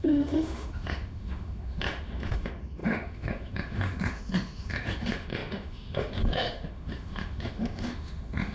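Pigs grunting in a run of short calls, with two sharp knocks about two and a half and six and a half seconds in.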